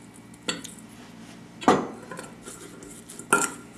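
A metal spoon clinking against a stainless steel mixing bowl while stirring cubed raw fish: three sharp clinks, the last two loudest, the last leaving the bowl ringing briefly.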